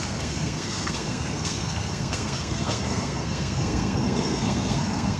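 Steady outdoor background rumble and hiss, with a thin steady high tone and a few faint clicks.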